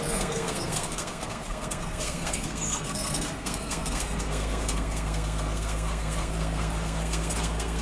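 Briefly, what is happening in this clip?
Truck engine running and cab noise while driving, heard from inside the cab.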